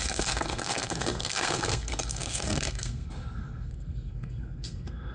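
A trading-card pack's foil wrapper being torn open and crinkled in the hands, a dense crackling rip lasting about three and a half seconds, then only a few faint clicks of the cards being handled.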